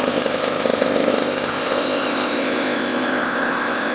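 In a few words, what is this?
ATV engine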